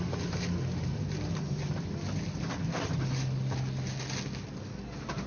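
Cardboard carton flaps and small paper pen boxes rustling and knocking as hands rummage inside a shipping box, with scattered clicks and one sharper knock about three seconds in. A steady low hum runs underneath.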